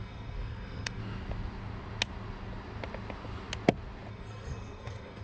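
A few sharp plastic clicks as a screwdriver pries at the retaining tabs of a Volvo S80 door-mirror housing's cap, the loudest just before four seconds in, over a steady low hum.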